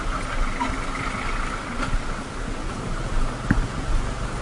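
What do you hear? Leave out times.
A motorcycle riding over a rough gravel road, heard on board: steady wind and road rumble over the engine.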